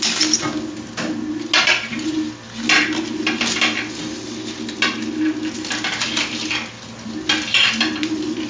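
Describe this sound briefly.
Irregular snips and clicks from hand pruning shears cutting back vivarium plants, with leaves and stems rustling as they are pulled out, over a low intermittent hum.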